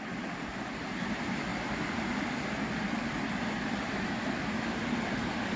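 Water spilling over a low concrete weir, a steady rush that grows a little louder over the first second, then holds.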